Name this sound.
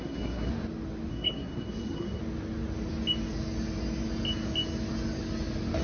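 keypad beep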